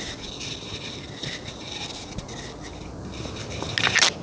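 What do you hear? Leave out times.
Handling noise on a hand-held phone's microphone.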